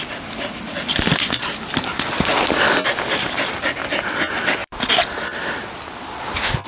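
Heavy panting breaths mixed with scattered crunching steps on a stony path. The sound breaks off for an instant about four and a half seconds in.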